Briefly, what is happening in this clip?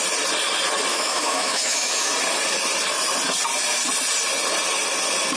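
MK5 compressed-air rock drill running: a steady rush of venting air, with the rig's rapid pulsing beat.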